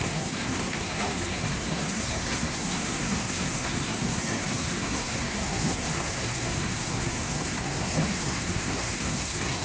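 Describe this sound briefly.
Plastic color mixer running: the motor-driven blade in the stainless-steel drum churns a load of white plastic granules, giving a steady rushing hiss over a low motor hum.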